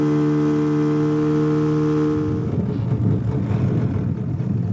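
Boat engine running steadily, a constant hum. About two and a half seconds in it gives way to a rougher, uneven rumble.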